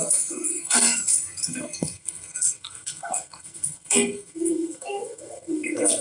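A spatula scraping and tapping against a flat frying pan while leaf fritters are pressed and turned, giving a few sharp clinks spread out over several seconds.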